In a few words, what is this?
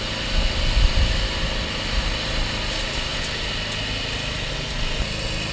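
lawn mower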